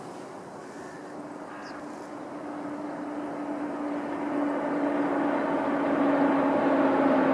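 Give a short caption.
A Tohoku Shinkansen high-speed train passing at speed over a viaduct some distance off.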